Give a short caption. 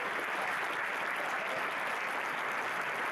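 Theatre audience applauding steadily.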